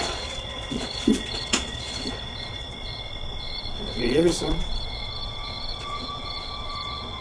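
Crickets chirping in a steady rhythm of about three chirps a second, over a faint steady high tone. Two sharp clicks come around one and a half seconds in, and a brief low voice sound about four and a half seconds in.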